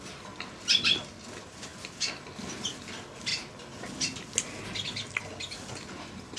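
Siskins in an aviary giving short, high chirps scattered throughout, the loudest a quick cluster about half a second in.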